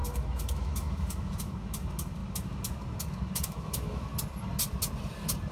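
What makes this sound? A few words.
train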